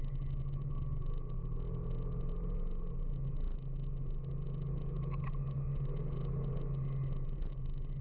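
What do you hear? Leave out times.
Steady rumble of riding through city traffic: vehicle engine hum and road noise.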